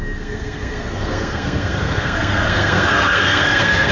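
A rushing noise that swells steadily louder, with a faint steady tone running through it.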